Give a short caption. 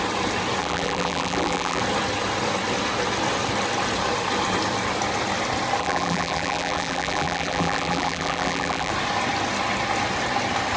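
Siemens iQ700 front-loading washing machine early in a 60 °C whites cycle: water running into the drum and sloshing as the drum turns the laundry, over a faint steady tone.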